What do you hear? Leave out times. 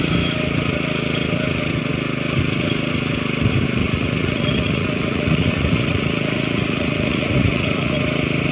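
Walk-behind power tiller's engine running steadily under load as it churns through a flooded paddy field.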